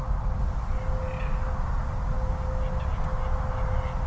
Moorlinse, Berlin Buch - near the pond, ambience
22:52 Moorlinse, Berlin Buch